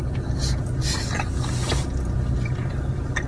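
A man faintly chewing a bite of pizza with a crisp crust, with small scattered crunches, over a low steady hum.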